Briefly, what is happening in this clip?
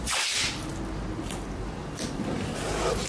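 Masking tape being pulled off the roll and pressed onto a car's bumper moulding: a few short tearing rips.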